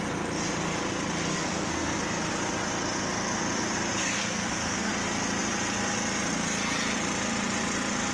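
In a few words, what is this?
diesel engine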